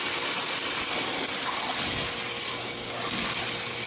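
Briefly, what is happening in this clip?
A 25 hp industrial central vacuum sucking steel blast shot up a steel wand on a 3-inch hose: a steady rush of air with thin whistling tones, and the metal pellets rattling as they are drawn up the tube.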